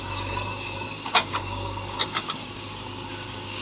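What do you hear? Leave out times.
Diesel engine of a JCB 3DX backhoe loader running steadily while the backhoe arm digs.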